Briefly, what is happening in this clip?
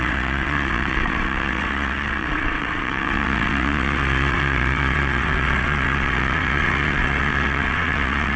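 CFMOTO CForce 500S ATV's single-cylinder engine running under way.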